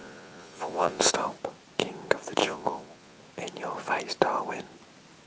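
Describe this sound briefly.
A man whispering, reading aloud in short phrases with pauses between them, with a few sharp clicks among the words.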